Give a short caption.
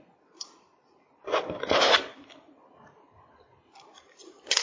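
Hands unboxing a smartphone: a cardboard box and its inserts slid, lifted and set down in sharp taps, scrapes and crackles, with short silences between. A clear plastic phone case is handled.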